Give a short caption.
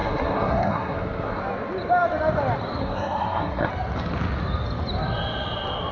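A volleyball rally on a gym floor.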